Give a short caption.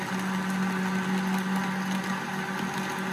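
Countertop electric blender blending watermelon into juice.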